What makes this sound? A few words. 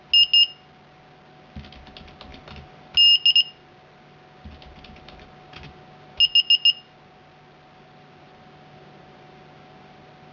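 buzzer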